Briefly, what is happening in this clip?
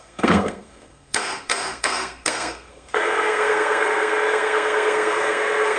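Mini vertical mill running a carbide fly cutter on a facing cut across a cold-rolled steel bar, a steady machine whine with several held tones.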